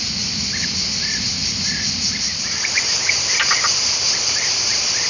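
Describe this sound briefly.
Steady, high-pitched chorus of insects chirping in summer countryside.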